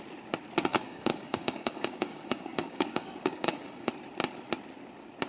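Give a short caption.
Fireworks display: rapid cracks and pops from bursting shells.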